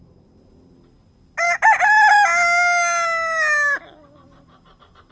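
Silkie rooster crowing close up: two short opening notes and then a long held note that drops in pitch as it ends, about two and a half seconds in all.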